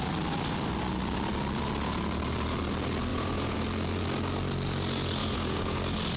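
Go-kart engine running at speed, its pitch climbing steadily as the kart accelerates out of a bend onto a straight.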